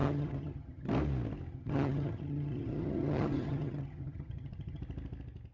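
Motorcycle engine revved in three quick blips about a second apart, then a longer rev that rises and falls back, dropping to a lower, unsteady note that fades out near the end.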